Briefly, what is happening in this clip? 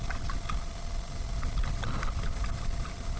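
A hooked fish splashing and thrashing at the water surface while being reeled in on a spinning rod, heard as scattered small splashes and ticks. Wind rumbles on the microphone throughout.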